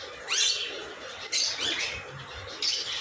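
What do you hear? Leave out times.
Caged pet birds chirping and squawking, many short high-pitched calls overlapping one after another.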